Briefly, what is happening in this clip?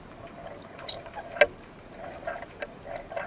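Underwater ambience picked up by a submerged camera.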